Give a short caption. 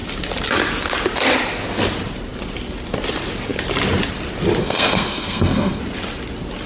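Unboxing noises from an AirPods Max retail box: irregular crinkling and tearing of the wrapping.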